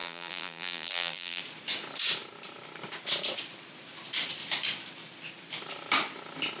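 Hard plastic parts of a DX Condor Phone toy being handled and clipped together during its transformation into bird form: scattered, irregular clicks and light knocks, the sharpest about two seconds in.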